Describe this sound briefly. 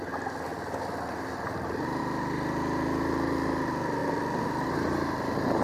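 Motorcycle engine running as the bike is ridden slowly over a rough, broken unpaved road, its note swelling and easing as the rider opens and closes the throttle.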